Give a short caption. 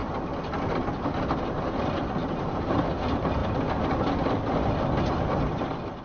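Steady rumbling background noise with no distinct events.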